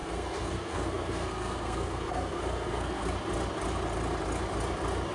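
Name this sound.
tractor engine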